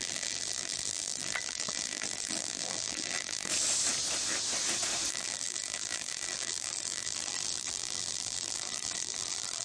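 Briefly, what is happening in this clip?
Scattered horse hoofbeats on soft arena dirt at a walk and trot, over a steady high hiss.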